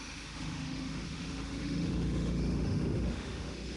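A motor vehicle engine running, getting louder about one and a half seconds in and easing off again near the end.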